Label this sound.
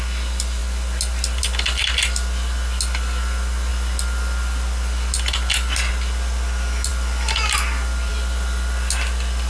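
computer keyboard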